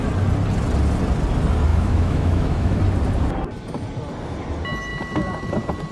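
Low rumble and hiss of a tram running along a street, which drops off suddenly about three and a half seconds in to a quieter street background. About a second later comes a short, high, steady tone.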